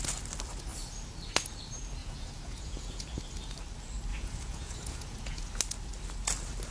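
Scattered sharp snaps and crackles of dry leaves and twigs, a few seconds apart, over a steady low background rumble.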